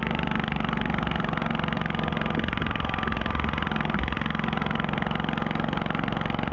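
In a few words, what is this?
garden tractor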